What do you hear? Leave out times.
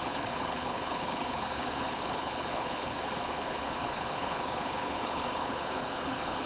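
Steady mechanical hum of a New Brunswick Scientific incubator shaker running, its motor and fans holding several steady tones.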